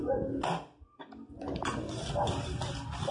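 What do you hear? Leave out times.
Wooden rolling pin knocking on a granite countertop while bread dough is rolled out.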